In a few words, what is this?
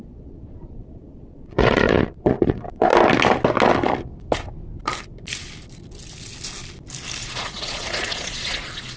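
frying pan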